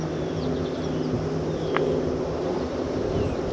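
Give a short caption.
Outdoor ambience at the water's edge.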